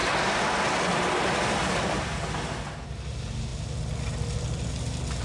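A vehicle passing by: tyre and engine noise swells quickly, holds for about two seconds and fades out around the middle, over a steady low hum.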